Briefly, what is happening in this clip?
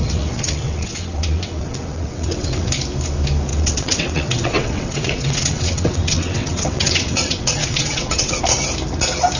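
Metal spatula clinking and scraping against an aluminium kadai while cumin seeds are tempered in hot oil.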